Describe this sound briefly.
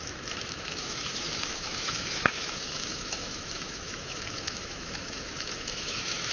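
Food frying in a hot Coleman cast-iron pan.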